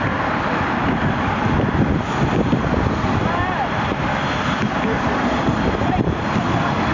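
Class 66 diesel-electric locomotive, its two-stroke V12 diesel engine running with a steady drone as it moves slowly along the track.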